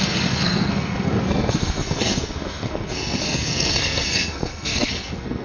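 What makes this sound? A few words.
freight train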